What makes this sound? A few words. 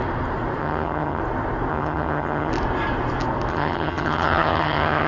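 car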